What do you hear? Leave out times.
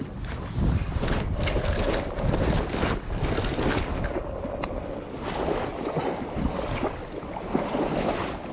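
Wind buffeting the microphone over choppy open water, with irregular knocks and rattles from the spinning rod and reel being handled.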